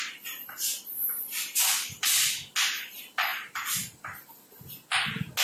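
Chalk writing on a chalkboard: about a dozen short, faint scratchy strokes, coming irregularly at roughly two a second as letters are formed.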